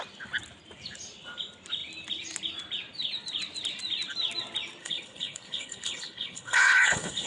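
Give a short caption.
House crows cawing.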